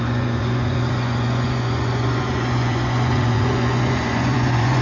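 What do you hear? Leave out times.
John Deere 4440 farm tractor's six-cylinder turbo-diesel running at full throttle under heavy load as it drags a weight-transfer pulling sled. The engine note holds steady.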